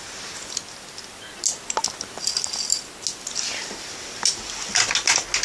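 Scattered small clicks and taps of a bobbin being handled and fitted into a sewing machine, growing quicker and busier from about four and a half seconds in.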